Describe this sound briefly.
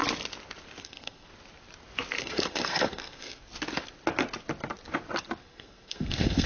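Hands rummaging through a pile of discarded groceries: plastic bags and packaging crinkling and rustling in irregular bursts, with tin cans knocking as they are picked up and moved.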